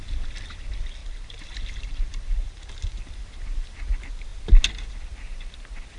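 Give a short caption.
Wind rumbling on the microphone over water lapping at the dock.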